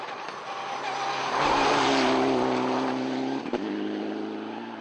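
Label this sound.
rally car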